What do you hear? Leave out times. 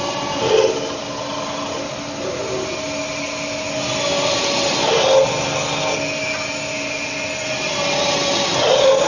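Steel brake shoe drilling machine running, its drill spindles cutting holes in a steel brake shoe over a steady machine hum.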